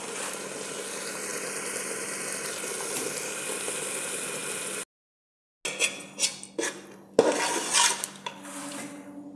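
Masoor dal with potatoes simmering in a metal pot over a gas burner, a steady hiss with a low hum under it. Just past halfway the sound cuts out for under a second. Then a spoon scrapes and knocks against the pot as the dal is stirred, a few separate clicks and scrapes.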